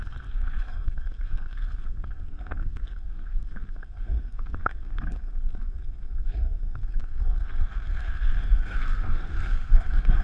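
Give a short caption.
A camera strapped to a dog's back picks up knocks and jolts as the dog moves over gravel.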